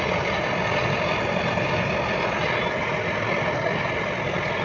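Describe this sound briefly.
Twin-tip gas brazing torch flame burning with a steady hiss while a copper pipe joint on an AC condenser coil is brazed.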